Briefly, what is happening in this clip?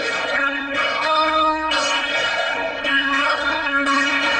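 Church bells ringing in one after another.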